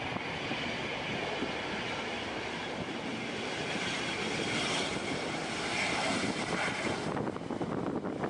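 Cessna Citation XLS business jet's twin Pratt & Whitney Canada PW545 turbofans whining with a steady hiss as the jet rolls along the runway after landing; the high whine grows louder, then drops away suddenly about seven seconds in. Wind buffets the microphone throughout.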